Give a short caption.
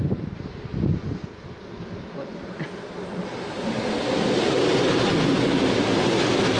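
Electric commuter train running close past the platform.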